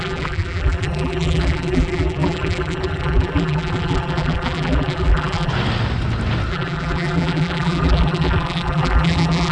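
Off-road vehicle driving on a sand track, its engine running steadily at cruising speed, with tyre and wind noise.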